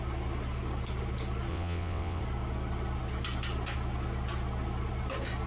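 Steady low shop hum with a few light metallic clicks as a locking C-clamp is handled and set on a steel frame cap plate, ending in one sharp, louder click.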